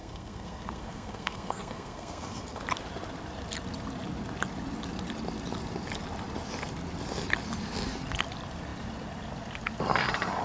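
Steady low outdoor rumble with scattered faint clicks of the camera being handled and turned, and a brief louder rustle near the end.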